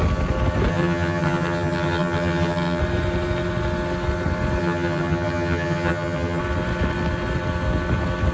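A small speedboat's 40-horsepower outboard motor running steadily at cruising speed, with heavy wind buffeting on the microphone and the rush of spray off the hull. The sound drops out for an instant near the end.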